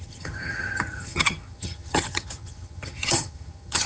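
Trading cards handled by hand: faint rustles of card stock and a scattering of light clicks, one sharper about three seconds in.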